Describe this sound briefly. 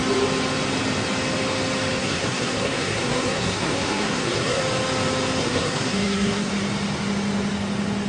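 A CNC oscillating-knife cutting machine running while it cuts insulation board.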